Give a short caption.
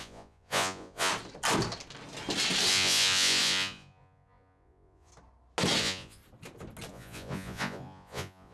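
Interior wall liner being pried and torn off a fiberglass truck camper's walls: a run of knocks, thuds and scraping.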